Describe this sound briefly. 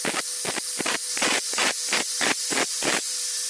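Cordless angle grinder grinding the steel iron of a hand plane clamped in a bench vise, the disc's high whine over the grind of metal.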